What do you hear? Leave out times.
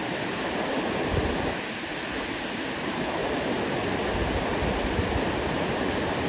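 Wind rushing through the cloud-forest canopy.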